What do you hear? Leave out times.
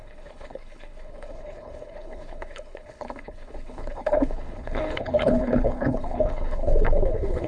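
Muffled underwater sound picked up by a camera in its waterproof housing.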